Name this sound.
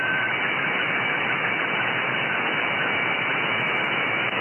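radio receiver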